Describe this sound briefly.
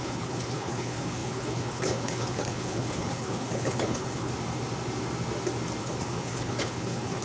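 Scattered sharp clicks and taps of a Phillips screwdriver and small screws on the plastic bottom cover of an Itronix IX270 rugged laptop as the cover screws are driven back in.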